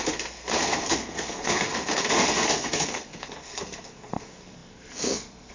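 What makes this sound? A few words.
bag rustling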